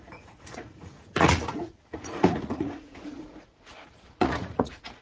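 A plywood board being handled: several loud wooden clunks and knocks, about a second apart, with a short creak between them.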